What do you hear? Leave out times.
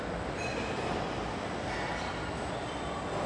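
Steady din of a robotic car-body assembly line: a dense machinery noise with scattered clicks and clanks.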